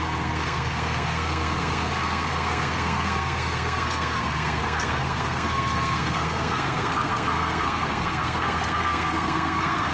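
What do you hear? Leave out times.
LiuGong crawler bulldozer's diesel engine running steadily under load as the dozer pushes dirt, with a high whine that wavers up and down.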